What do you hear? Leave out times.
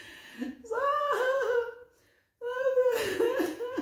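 A woman's voice making two drawn-out, wordless sounds that waver in pitch, with a short silent gap between.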